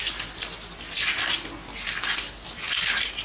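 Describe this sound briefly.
Clear glitter slime being kneaded and squeezed by hand, making dense, irregular wet crackles and squelches.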